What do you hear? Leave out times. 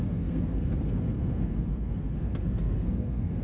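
Steady cabin noise of an Airbus A320 in descent, heard from a window seat: the rumble of the engines and rushing air, mostly low and unchanging.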